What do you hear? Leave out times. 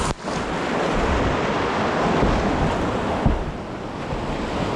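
Whitewater rapids rushing and churning around a kayak as it runs a wave train, with wind buffeting the camera microphone.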